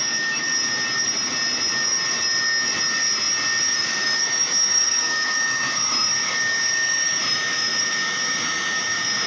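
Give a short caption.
Food-processing line running: steady machinery noise from its motors, pumps and blowers, with a constant high whine over the churn of liquid in the processing tanks.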